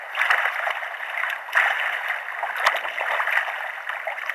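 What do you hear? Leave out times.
Double-bladed paddle strokes splashing into the sea.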